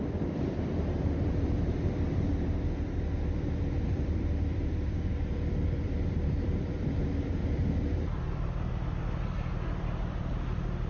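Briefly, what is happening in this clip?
Steady low machinery hum from the ferry.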